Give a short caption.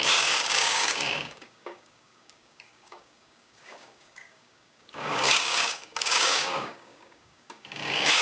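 Carriage of a Brother 260 bulky knitting machine being pushed back and forth across the needle bed, knitting row after row.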